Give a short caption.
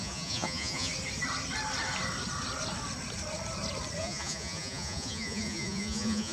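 Steady insect drone, a continuous high-pitched tone, over low rumbling background noise.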